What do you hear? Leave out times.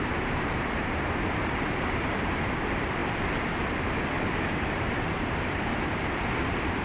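Mountain river in spate, its high, churning water rushing over rocks and rapids in a steady, loud, unbroken rush.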